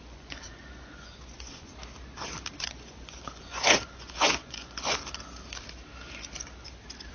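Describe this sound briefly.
Scored paper quilling strip being bent and shaped between the fingers.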